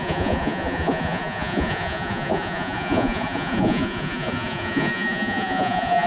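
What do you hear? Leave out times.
Electric train running on the line, its wheels clicking over rail joints at uneven intervals over a steady rumble.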